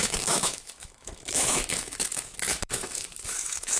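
Thin plastic mailer bag crinkling as it is pulled and torn open by hand, in three loud rustling bursts.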